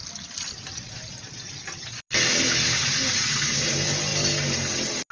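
Hot oil sizzling and crackling as whole stuffed eggplants fry in an iron karahi. It breaks off sharply about two seconds in, comes back as a louder steady hiss, and breaks off again near the end.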